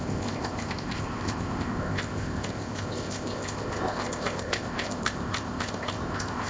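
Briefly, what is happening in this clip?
Opossum eating yogurt: a dense, continuous run of small chewing and smacking clicks.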